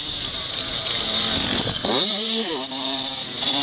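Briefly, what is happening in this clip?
Yamaha YZ85 two-stroke motocross bike engine revving up and down again and again as it is ridden hard over a dirt track, heard from an onboard camera.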